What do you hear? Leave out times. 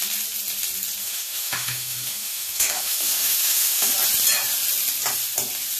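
Chopped onions hitting hot oil in a kadhai, where dried red chillies are already frying.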